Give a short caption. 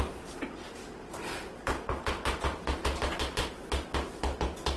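Chalk tapping and clicking against a chalkboard as an equation is written out: quick runs of sharp taps.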